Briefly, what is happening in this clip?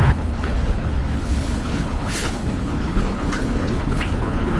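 City street ambience: a steady low rumble of traffic and wind.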